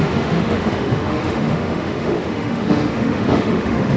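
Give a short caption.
Indian Railways passenger coaches rolling past on an arriving express train: a steady rumble of wheels on track, with now and then a single clack as a wheel crosses a rail joint.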